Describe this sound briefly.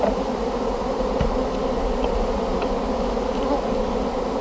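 Honey bees from an opened hive buzzing in a steady hum, with occasional sharp clicks and knocks as wooden hive frames are lifted and set down.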